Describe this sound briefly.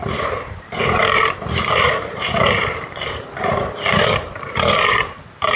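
Fallow deer buck in the rut croaking.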